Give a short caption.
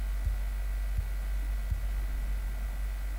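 Steady low electrical hum with a thin, faint high tone above it, broken by a few soft, short low thumps spaced unevenly.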